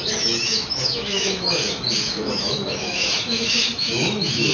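Small birds chirping in a quick, steady run of short high calls, about three a second, over a low murmur of voices.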